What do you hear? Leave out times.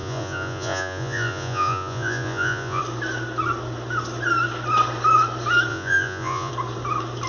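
Miniature pinscher puppies whimpering.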